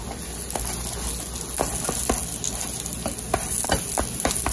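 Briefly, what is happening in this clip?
Chicken quesadilla sizzling in a nonstick frying pan.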